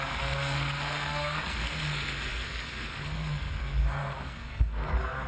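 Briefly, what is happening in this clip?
Subaru Impreza rally car's flat-four engine revving hard and shifting up again and again, its pitch climbing after each shift, over a constant hiss of tyres on wet gravel.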